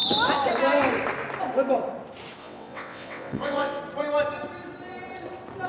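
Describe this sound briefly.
Basketball bouncing on a hardwood gym floor, with many sharp knocks through the game play. Players and spectators call out almost continuously, and everything echoes in the large gym.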